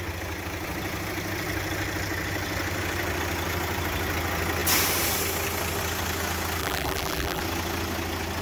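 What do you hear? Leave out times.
Mercedes-Benz Actros 2643 tractor unit's diesel engine idling steadily.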